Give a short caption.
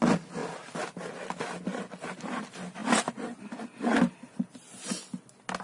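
A knife sawing and prying into a hollow plastic piggy bank, with irregular scraping and cracking of the plastic.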